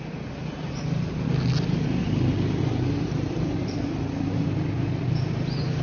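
A vehicle passing on the concrete road bridge overhead: a low rumble that builds about half a second in and holds. A steady high insect trill runs underneath.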